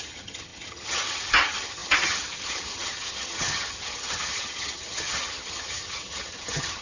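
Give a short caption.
Plastic-gloved hand working cooked rice mixed with dried seaweed flakes.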